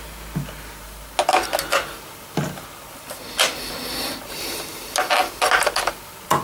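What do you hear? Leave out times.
AA batteries being pressed into the plastic battery compartment of a radio-control transmitter: a run of irregular sharp clicks and clacks, several in quick pairs, as the cells seat against the contacts and knock on the case.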